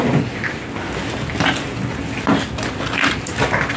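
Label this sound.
clicks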